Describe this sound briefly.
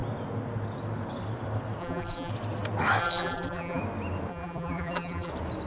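Airbus A320-232 on descent.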